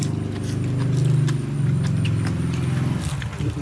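A small engine running steadily at low revs, a pulsing low hum that is the loudest sound, with light clicks of chopsticks and utensils over it.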